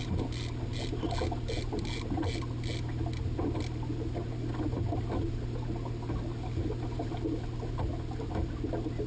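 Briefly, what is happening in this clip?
Boat's outboard motor running steadily, with water slapping and small knocks against the hull.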